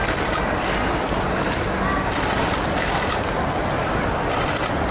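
Outdoor crowd ambience: a steady murmur and rumble, with several short bursts of rapid clicking.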